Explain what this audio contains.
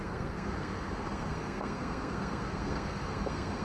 Soundscapes > Nature
040 BOTANICO AMBIENT BIRDS CITY 2
city, ambient, birds